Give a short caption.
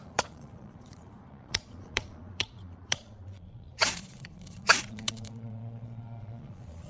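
A wooden baton strikes the spine of a Reiff F4 bushcraft knife, driving the blade through a small round of wood to split it. It gives a long run of sharp, separate knocks at an uneven pace.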